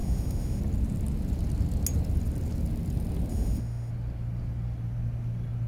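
Low, steady outdoor rumble with a single short click about two seconds in. About three and a half seconds in it cuts abruptly to a quieter, steady low hum.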